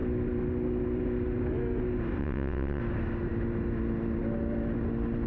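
Sport motorcycle engine running steadily at cruising speed, with heavy wind rumble on the helmet-camera microphone. The engine note wavers briefly about halfway through, then settles again.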